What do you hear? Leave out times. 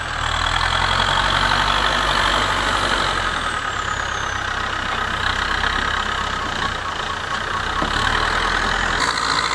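Terex TLB 740S backhoe loader's diesel engine running under changing load, its pitch and level stepping up and down as the machine drives and works the front loader bucket.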